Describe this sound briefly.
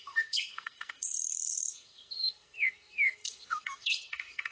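Birds chirping and singing.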